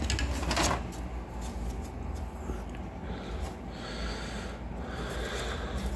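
Plastic miniature sprues being handled: a light click about half a second in, then soft rubbing and rustling of plastic.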